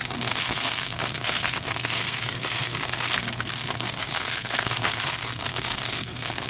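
A sleeve of Ritz crackers being crushed by hand inside its wrapper: continuous crinkling of the wrapper mixed with the crunching of crackers breaking up.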